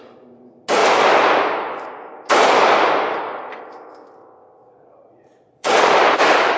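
Semi-automatic pistol fired four times, each shot followed by a long echoing decay off the range's hard walls. The first two shots come about a second and a half apart; after a pause of about three seconds come two quick shots half a second apart.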